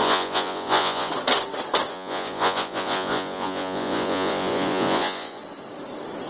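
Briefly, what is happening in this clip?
Steady din of heavy machinery in a railway wheel factory.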